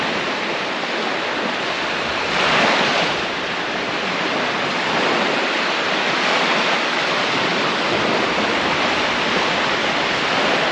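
Sea surf: a steady rush of breaking waves, with one wave swelling louder about two and a half seconds in.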